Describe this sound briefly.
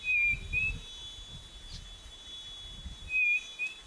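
White-bellied nothura (codorna-do-nordeste) calling.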